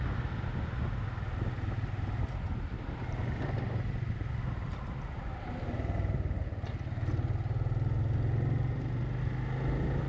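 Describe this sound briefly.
A motor vehicle running steadily, with a constant low drone and road noise.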